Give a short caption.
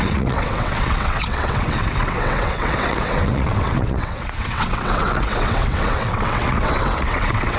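Mountain bike riding fast down a dirt trail: a steady rush of wind on the microphone mixed with the tyres rolling over dirt, easing briefly a few times.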